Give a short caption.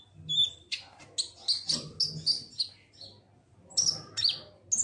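Olive-backed sunbird (kolibri ninja) singing: rapid runs of high, sharp chirps and short trills, with brief breaks between runs.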